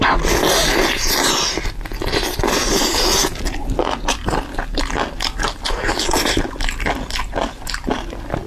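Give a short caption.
Close-miked eating of braised chicken drumsticks: wet chewing, lip smacking and meat being torn from the bone, with irregular sharp clicks and crunches throughout and a few louder wet smacks.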